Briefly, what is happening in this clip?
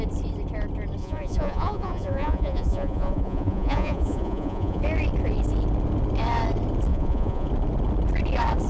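Loud, steady low rumble of a car's road and engine noise inside the cabin while driving.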